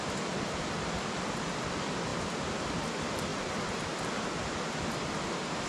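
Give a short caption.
Steady rushing murmur of a river flowing over stones, with a few sharp pops from a wood fire burning in a metal fire bowl.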